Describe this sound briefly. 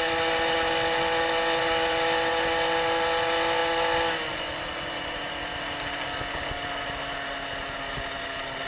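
MBK 51 moped's tuned two-stroke AV10 engine with a Doppler ER1 kit, ridden at high revs.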